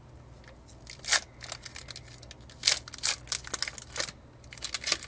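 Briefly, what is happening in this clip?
Foil Pokémon card booster pack being torn and crinkled open by hand: a few separate sharp rips.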